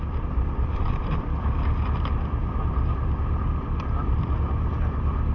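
Wind buffeting the microphone of a GoPro on a small fishing boat at sea: a steady low rumble under a constant hum, cutting in suddenly just after the start, with a few faint clicks.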